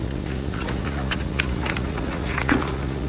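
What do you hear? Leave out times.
Pages of paper booklets being turned by a seated audience, heard as scattered faint clicks and rustles over a steady electrical hum from the hall's sound system.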